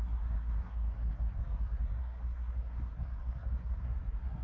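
Wind buffeting the microphone outdoors on the ice: a steady low rumble that flutters unevenly.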